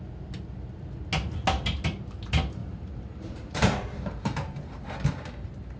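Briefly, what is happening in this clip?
Kitchen handling sounds: scattered, irregular knocks and clatter of dishes, utensils and containers, bunched into two busy spells, over a steady low hum.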